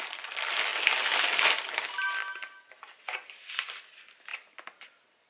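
Plastic courier delivery bag being pulled apart and torn open by hand: loud, dense crinkling for about two and a half seconds. It is followed by lighter, scattered rustling of plastic packaging and a seasoning pouch that dies away about four and a half seconds in.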